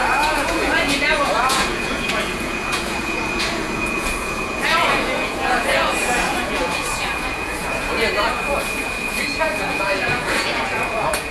國定路, Yangpu District - Walking in the market
Walking in the market within, Binaural recording, Zoom H6+ Soundman OKM II
Shanghai, China, 22 November 2013